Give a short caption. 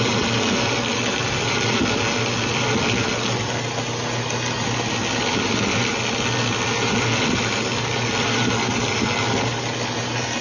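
Electric drill running steadily, spinning a steel screw in its chuck while a hacksaw blade is held against the shank to cut it, a steady motor hum under a scraping hiss of blade on metal.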